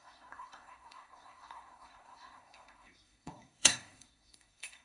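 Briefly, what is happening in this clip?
Eggs cracked on the rim of a wooden bowl.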